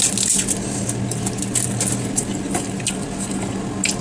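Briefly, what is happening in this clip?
Close-up eating sounds: chewing and crunching crispy fried tilapia, with fingers picking at the fish, giving irregular clusters of sharp little crackles. A low steady hum runs underneath.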